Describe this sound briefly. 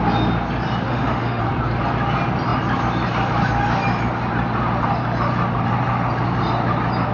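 Diesel engine of a small Komatsu D20P crawler bulldozer running steadily while it works.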